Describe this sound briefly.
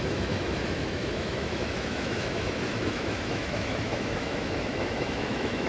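Norfolk Southern freight train's cars rolling along the track.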